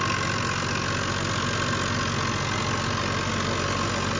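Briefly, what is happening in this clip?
HMT 3511 tractor's diesel engine running steadily under load, driving a 7-foot Punni super seeder as it works the field.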